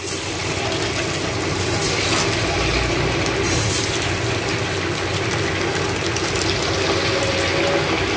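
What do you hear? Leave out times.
Batter-coated chicken pieces deep-frying in hot oil in a steel pot: a steady, dense sizzle full of fine crackles.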